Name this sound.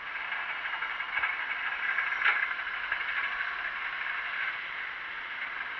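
rotisserie motor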